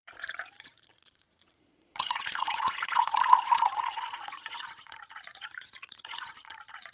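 Liquid dripping and then pouring into a container: a few drips, then a steady pour starting about two seconds in, loudest for a second or two and tapering off, with one last drip near the end.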